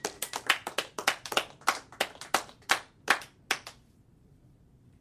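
Scattered clapping from a small audience, heard as distinct single claps rather than a dense wash, dying away about three and a half seconds in.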